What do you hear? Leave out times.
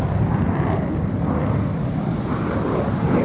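RAF Eurofighter Typhoon's twin Eurojet EJ200 jet engines running with afterburners lit through a display manoeuvre: a loud, continuous jet rumble that swells and fades as the aircraft turns and passes, its pitch sweeping as it goes.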